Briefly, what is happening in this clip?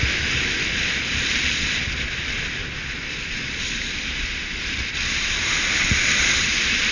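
Skis hissing and scraping over groomed snow at speed, with wind rumbling and buffeting on the microphone.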